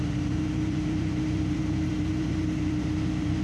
Sound effects > Vehicles
MAN/Solaris bus engine cruising at ~2000 RPM.
bus, diesel, drive, driving, engine, motor, vehicle, whine